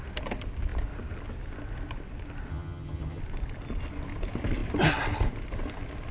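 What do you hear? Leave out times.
Mountain bike being ridden up a dirt forest singletrack.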